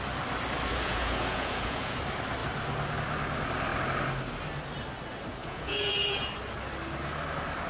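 Minibus engine running as it pulls away, over steady street traffic noise, with one short vehicle horn toot about five and a half seconds in, the loudest sound here.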